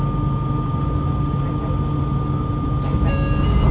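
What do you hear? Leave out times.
Interior sound of a 3000A-series subway train: a steady low rumble with steady electrical hums.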